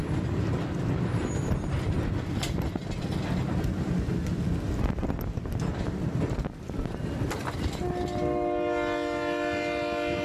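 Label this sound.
train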